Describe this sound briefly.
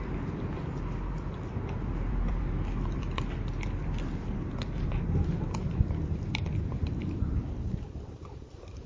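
Renascence Bulldogge puppy chewing a whole raw tilapia, with crisp crunches and clicks as it bites through the fish's bones.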